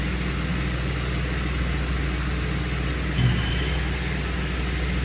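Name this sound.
machine hum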